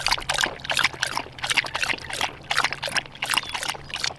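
Livestock guardian dog lapping water from a rubber tub: an even run of wet, splashy laps, about three a second.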